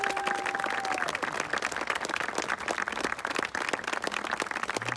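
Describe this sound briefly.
Wedding guests clapping and applauding steadily.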